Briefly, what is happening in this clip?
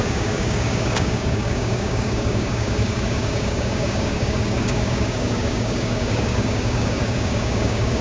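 John Deere 9760 combine running steadily while harvesting corn, heard from inside the cab: an even, low-pitched machine drone of engine and corn head that does not change.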